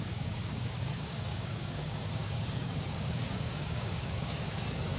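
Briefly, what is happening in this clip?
Steady outdoor background noise: a continuous low rumble under an even hiss, with no distinct events.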